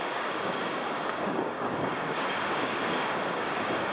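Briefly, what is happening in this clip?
Heavy storm surf breaking and washing up the beach in a continuous roar that swells and eases as the waves come in. Wind buffets the microphone.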